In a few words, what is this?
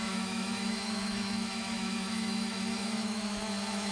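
drone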